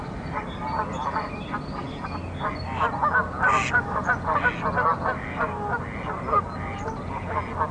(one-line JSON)
{"title": "Namur, Belgique - Canadian geese", "date": "2016-04-21 12:30:00", "description": "Canadian geese are talking on the island near the bank.", "latitude": "50.44", "longitude": "4.86", "altitude": "83", "timezone": "Europe/Brussels"}